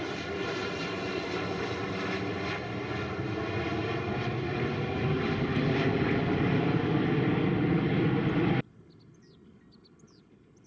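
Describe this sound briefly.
Airbus A330-343 jet airliner with Rolls-Royce Trent 700 turbofans, climbing out at takeoff power directly overhead. It makes a loud, steady rushing engine noise with a slow sweeping, phasing quality as it passes.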